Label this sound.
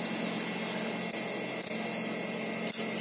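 spoon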